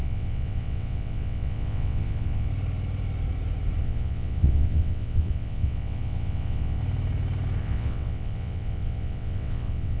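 Motorcycle engine running steadily while riding along a city street, a low even drone. A few thumps come about halfway through.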